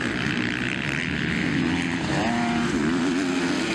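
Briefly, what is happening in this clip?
MX2-class motocross bikes racing. Their engines rev up and drop back over and over as the riders accelerate, shift and roll off, with several engines overlapping.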